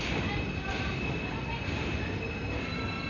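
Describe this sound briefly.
Train wheels squealing on the rails: a steady high-pitched squeal over the rumble of the moving train.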